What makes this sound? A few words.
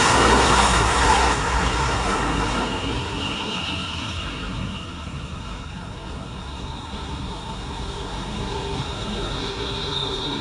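train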